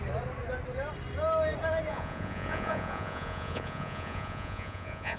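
Auto-rickshaw running along the road, heard from inside the cabin as a steady low rumble of engine and road noise, with faint voices over it.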